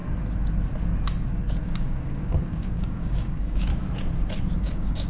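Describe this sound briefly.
Kitchen shears snipping through an iguana's skin and flesh on a wooden cutting board: scattered sharp snips and clicks of the blades.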